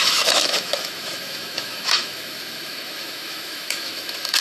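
Hands handling a metal multitool card in a clear plastic blister pack: a few crackles and clicks in the first second, one sharp click about two seconds in, then a couple more clicks near the end.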